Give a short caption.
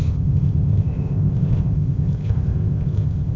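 Steady low drone of a car's engine and road noise inside the cabin, picked up by a rear-view mirror dash cam's built-in microphone.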